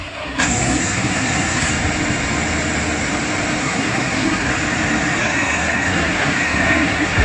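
TGV power car's ventilation blowers running: a steady whir with a low hum underneath, after a brief drop in sound in the first half-second.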